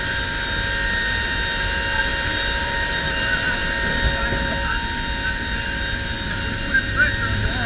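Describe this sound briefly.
Four-engine turboprop drone of a C-130J in flight, heard from inside the cargo hold: a steady din with several constant tones that do not change, and a few light knocks.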